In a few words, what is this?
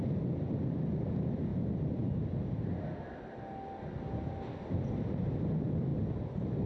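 wind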